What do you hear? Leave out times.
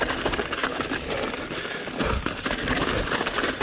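Mountain bike riding over a rough, rocky trail: a steady rumble of tyres on stones with constant clattering knocks and rattles from the bike.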